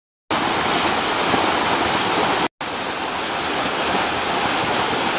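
Wall fountain water falling from a spout into a tiled basin, a steady splashing that starts abruptly about half a second in, breaks off for a moment near three seconds, and cuts off suddenly shortly before the end.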